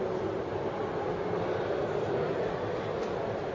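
Steady, even background noise of a shopping mall's indoor ambience, a constant low hum with no distinct events.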